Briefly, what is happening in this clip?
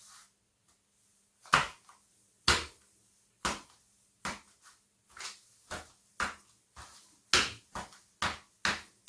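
Fila sneakers stamping repeatedly on a tiled floor, crushing a bread roll into crumbs.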